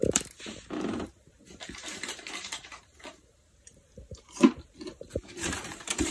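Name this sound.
paper bag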